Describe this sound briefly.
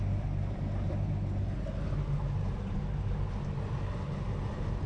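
Yamaha outboard motor running steadily under way at fast trolling speed, with the wash of water from the wake.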